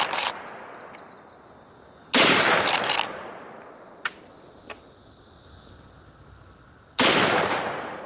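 .357 Magnum carbine firing Buffalo Bore 180-grain long flat-nose loads: two shots about five seconds apart, with the tail of a third shot right at the start. Each shot is followed within a second by a couple of short sharp knocks. Two light clicks come between the second and third shots.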